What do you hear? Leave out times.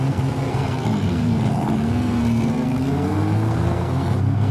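Several four-cylinder stock cars' engines revving, their pitches rising and falling over one another, with a few sharp bangs of cars colliding.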